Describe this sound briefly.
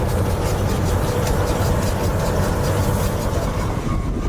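Engines running steadily.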